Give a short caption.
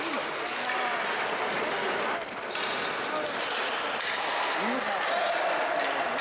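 Ball hockey game play echoing in an arena: a run of sharp knocks as sticks hit the ball and the concrete floor, over a steady din of players' indistinct shouts.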